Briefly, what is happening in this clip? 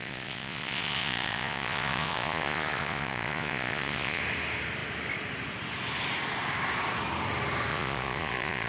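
Steady low rumble of distant road traffic, an even background hum with no distinct bird calls standing out.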